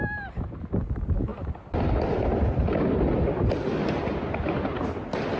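Many fireworks and firecrackers going off around the city, a dense crackle of bangs that thickens about two seconds in, with a few sharper, louder cracks standing out.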